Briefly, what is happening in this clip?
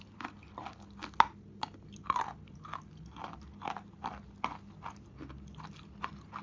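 Chewing a mouthful of white chalk, close to the microphone.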